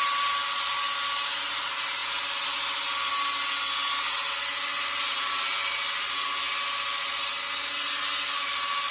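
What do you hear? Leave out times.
Electric diamond core drill, water-cooled, running steadily as it bores up into a concrete ceiling slab: an even grinding with a constant motor whine.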